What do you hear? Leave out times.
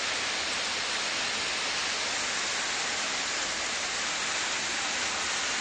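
Steady rain falling, an even hiss of rain on roofs and waterlogged ground.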